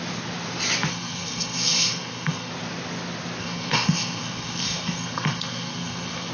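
Computer mouse clicking a few times at irregular intervals, the loudest click about three and a half seconds in, with a brief rustle about one and a half seconds in, over a low steady hum.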